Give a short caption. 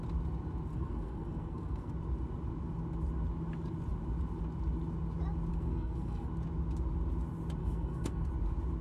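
Airliner cabin noise while taxiing: a steady low rumble with an even engine hum that comes and goes in strength.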